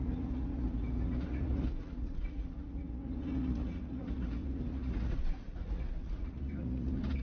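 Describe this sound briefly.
Alexander Dennis Enviro 200 single-deck bus heard from inside the passenger cabin while under way.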